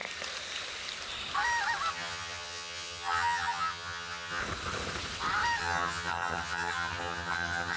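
Greylag geese honking in short runs of calls, a few seconds apart at first, then coming closer together in the second half.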